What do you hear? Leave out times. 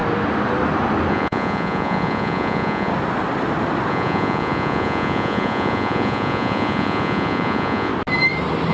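Steady night road-traffic noise.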